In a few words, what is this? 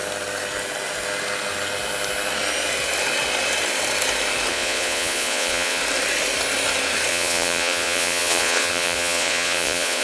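electric mixer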